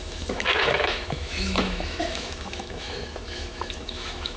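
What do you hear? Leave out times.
Glass jars clinking and being handled as chocolate milk is poured into a small glass mason jar.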